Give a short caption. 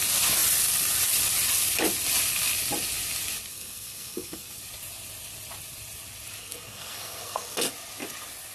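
Potatoes, pointed gourd and onions frying and sizzling in hot oil in a pressure cooker as they are stirred with a silicone spatula, with a few short knocks of the spatula against the pot.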